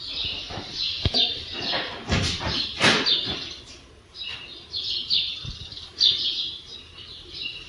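Small birds chirping faintly, a string of short falling chirps repeated throughout, with a few soft knocks in between.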